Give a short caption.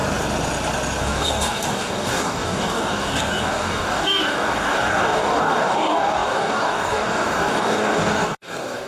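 Busy produce-market yard ambience.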